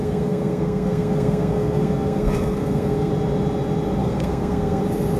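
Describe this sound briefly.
Airbus A319's jet engines running at low thrust as it taxis, heard inside the cabin.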